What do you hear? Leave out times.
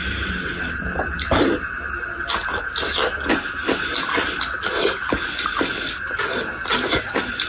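Close-miked chewing of duck curry and rice eaten by hand, with many sharp, irregular crunches and mouth clicks.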